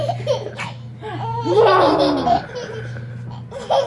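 Laughter with a baby's laugh in it, loudest about two seconds in, over a steady low hum.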